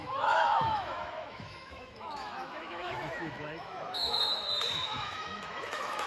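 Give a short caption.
Basketball game in a gym: the ball bouncing on the hardwood court amid people's voices echoing around the hall.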